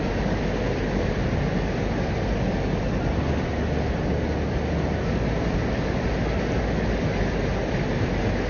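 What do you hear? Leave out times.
Steady rushing noise of wind and sea surf at the water's edge, with low rumbling buffets of wind on the microphone.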